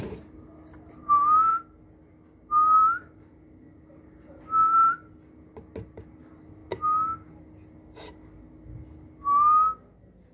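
A person whistling five short notes, each rising slightly in pitch and lasting about half a second, spaced roughly two seconds apart. A few light clicks fall between the notes, over a faint steady hum.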